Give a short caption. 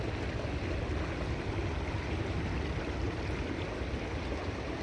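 Shallow, rocky creek running steadily, its water rippling over stones and through a snag of sticks.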